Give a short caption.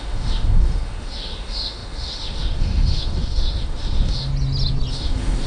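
Birds chirping steadily over a low rumble of wind on the microphone.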